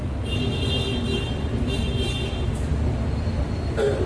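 Steady low traffic rumble with two short horn toots in the first three seconds.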